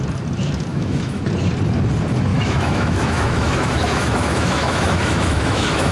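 A train running past, its rumble swelling about a second in and then holding steady.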